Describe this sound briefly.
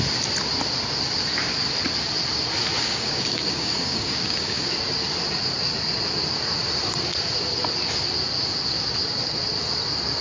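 Steady, high-pitched insect drone, one unbroken tone.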